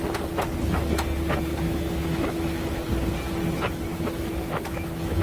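Boat outboard motor running at a steady pitch as the boat cruises, with wind on the microphone and frequent short sharp clicks over it.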